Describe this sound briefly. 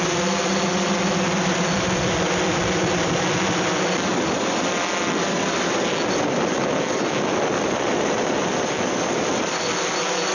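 Multirotor drone's electric motors and propellers running, a steady buzzing hum with a high hiss, recorded from on board.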